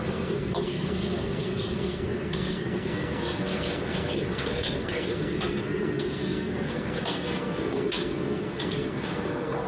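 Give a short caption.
A metal spatula scraping and clanking against a wok while egg is stir-fried, over the steady low roar of a gas wok burner.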